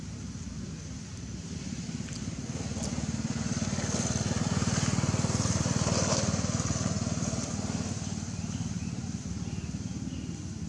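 A motor vehicle passing by: its engine grows louder to a peak a little past halfway, then fades away.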